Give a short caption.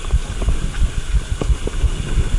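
Mountain bike riding rough singletrack over leaves, dirt and rock: a steady low rumble of tyres on the trail, full of small knocks and rattles from the bike shaking over the bumps.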